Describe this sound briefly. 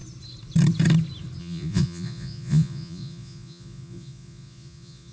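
A great tit's claws and bill knocking and scratching on the wooden entrance hole of a nest box as it clambers in and out. The sounds come in irregular clusters of dull knocks, with faint high bird chirps in the background.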